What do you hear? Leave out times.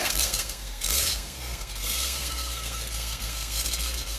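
Chevrolet 366 four-barrel big-block V8 of a 1987 GMC 7000 truck, just started, running through headers, dual 3-inch pipes and TotalFlow two-chamber mufflers. It idles and is revved in a series of short throttle blips.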